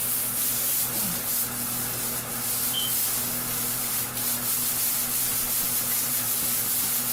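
Stove fan running with a steady whir and hum, with some light rustling of a plastic bag of flour as chicken is shaken in it.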